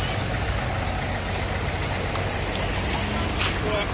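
Steady street noise: a low, even engine rumble from vehicles idling nearby, with faint voices near the end.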